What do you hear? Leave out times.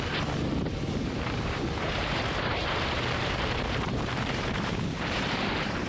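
Heavy wind rushing over the microphone of a motorcycle riding at road speed, with the bike's engine droning steadily underneath.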